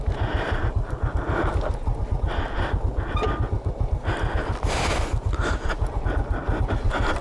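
Small motor scooter engine running with a rapid, even low putting, over the rattle and knocking of riding a rough dirt road; a brief rush of noise about four and a half seconds in.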